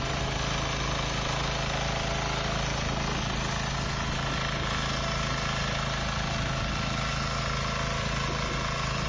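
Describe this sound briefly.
Texas Alligator 9DPE power weeder's engine running steadily under load while its rotor tills a flooded, muddy paddy field.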